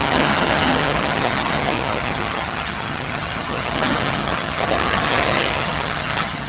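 Sea waves washing onto the beach: a steady rushing surf noise that eases slightly and swells again about four and a half seconds in.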